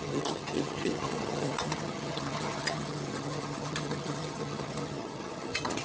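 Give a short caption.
Metal spatula and ladle clinking and scraping against a wok of braising pork belly, in scattered sharp clicks, over a steady mechanical hum.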